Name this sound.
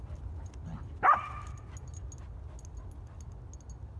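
dog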